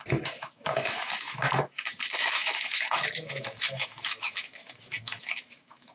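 Clear plastic wrapping being torn and crinkled off a hockey card box by hand: a dense, irregular run of crackles and small clicks, pausing briefly past the middle and then starting again.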